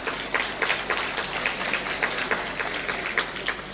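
Audience clapping, heard faintly as a dense run of irregular handclaps.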